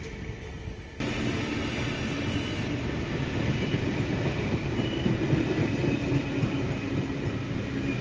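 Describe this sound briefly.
Train running on the rails.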